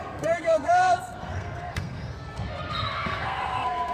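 Volleyball in a gym: short shouted calls from players and spectators, one sharp smack of the ball about two seconds in, then a long drawn-out call from the crowd or players that slowly falls in pitch.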